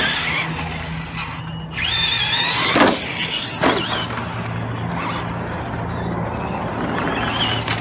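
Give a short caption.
Electric RC short-course truck motor whining as the truck drives.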